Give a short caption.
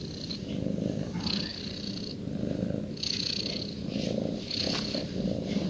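A domestic cat purring steadily while being stroked.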